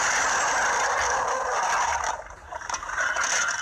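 A car crashing, heard from inside the cabin: a loud scraping, rattling noise that eases about two seconds in, then picks up again.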